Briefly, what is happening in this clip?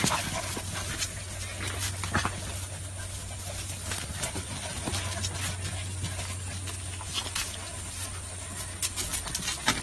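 German Shepherd puppies scampering and tussling on concrete slabs.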